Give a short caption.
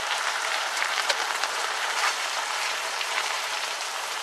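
Sweet soy and sake simmering liquid sizzling and bubbling around chicken wings in a frying pan as it reduces to a glaze, with occasional sharp clicks of chopsticks against the pan as the wings are turned.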